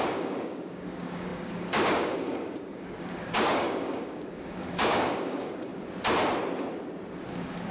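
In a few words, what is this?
gunshot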